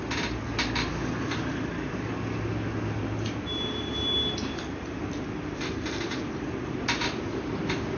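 Eating by hand: fingers mixing rice and dal on a steel plate and chewing, heard as scattered soft clicks over a steady low background hum.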